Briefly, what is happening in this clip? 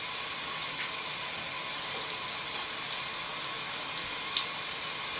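Water running steadily from a bathtub tap into the tub, an even hiss.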